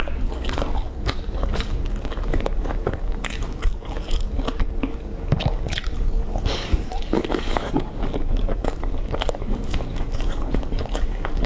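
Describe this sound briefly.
Close-miked biting and chewing of a crispy fried bun coated in meat floss and seaweed, with a soft cheese filling: the crust crunches and crackles between wet mouth sounds, in a steady run of irregular bites and chews.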